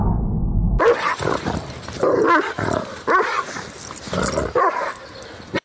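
A small dog yapping: about seven short barks in quick groups over some four seconds, starting about half a second in after a low rumble.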